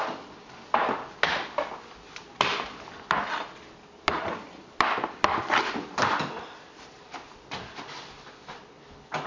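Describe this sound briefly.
Hockey stick handling on a hardwood floor.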